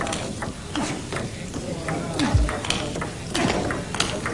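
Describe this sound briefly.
Table tennis rally.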